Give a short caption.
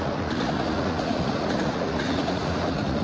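Auto-rack freight cars rolling past close by: a steady, loud noise of steel wheels running on the rails.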